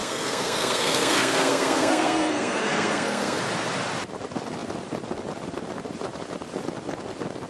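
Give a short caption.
Outboard-powered patrol boats passing at speed: the outboard motors run under a rush of hull wash and spray.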